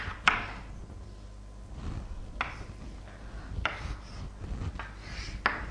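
Chalk on a chalkboard: a handful of short, separate scraping strokes as brackets and an underline are drawn.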